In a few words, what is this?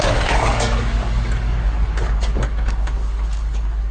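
snowboard gear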